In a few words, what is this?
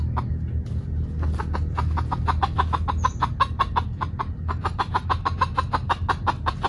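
rooster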